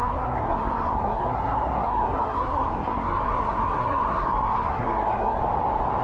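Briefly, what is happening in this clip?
Snowstorm wind blowing hard through forest trees. It makes a steady rush with a low rumble underneath, and its pitch slowly rises and falls.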